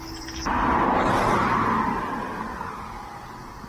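A car passing on the road close by, its tyre and engine noise swelling about a second in and fading away.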